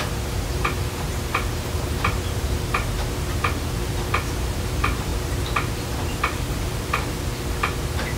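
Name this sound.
ceiling fan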